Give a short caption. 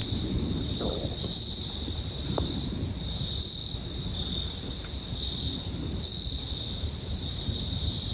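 Insects trilling steadily in a high continuous drone.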